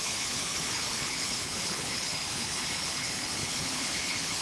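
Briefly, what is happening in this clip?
Jet engines on an aircraft carrier flight deck.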